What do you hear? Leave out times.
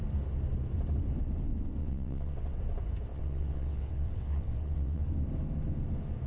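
A low, steady rumble inside the cabin of a Hyundai Staria Lounge van climbing a narrow hillside lane. The noise is mostly from equipment loaded in the back shaking as the van moves; the engine itself hums quietly on the climb.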